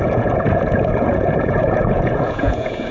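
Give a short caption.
Underwater sound heard through a GoPro housing: a steady low rush of water.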